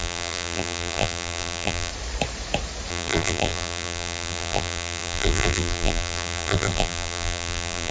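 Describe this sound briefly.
Hard stylus tip tapping and clicking on a tablet's glass screen in irregular drawing strokes.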